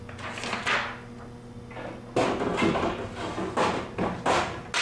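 Handling noise from an LCD panel in a sheet-metal mounting frame: about six sharp knocks and scrapes of metal and plastic as it is worked into place, the loudest near the end.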